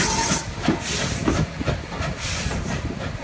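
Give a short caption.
GWR 14xx 0-4-2 tank engine No. 1450 pulling its auto train away from a station, with repeated exhaust chuffs and hissing steam as the coaches roll past.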